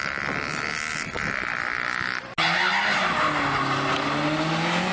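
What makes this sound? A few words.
vehicle engines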